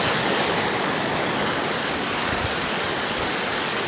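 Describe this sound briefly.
Steady wash of small waves breaking on a sandy shore, swelling and easing slowly.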